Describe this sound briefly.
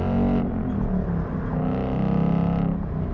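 2023 Mustang GT's 5.0 L V8 exhaust, heard from inside the car, rising in pitch as it accelerates.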